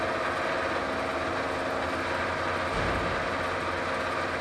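Cincinnati Cinova 80 vertical milling machine running under power, a steady geared hum with a brief low bump about three seconds in.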